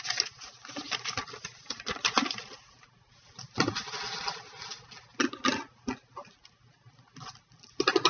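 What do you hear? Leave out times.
Hands handling a trading card in a clear plastic sleeve and holder: irregular bursts of plastic rustling and scraping, with a few light clicks.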